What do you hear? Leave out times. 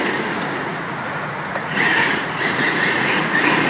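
Brushless Traxxas E-Revo RC truck running on a leaf-strewn gravel path, its motor and tyres kicking up gravel and leaves. The sound fades as the truck drives off.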